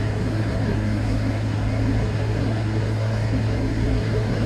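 Piaggio Ape 50's small two-stroke single-cylinder engine running at a steady cruising speed, with an even, unchanging engine note heard from inside the cab.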